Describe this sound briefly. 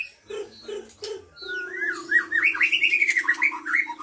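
Caged white-rumped shamas (murai batu) singing.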